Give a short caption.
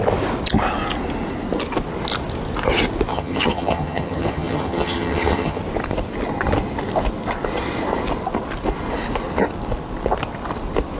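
A person eating tteokbokki close to the microphone: repeated biting and chewing, with many short irregular clicks throughout.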